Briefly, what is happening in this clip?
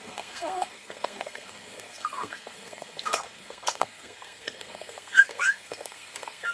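Young puppy whining and squeaking in short, high, wavering calls, several times over.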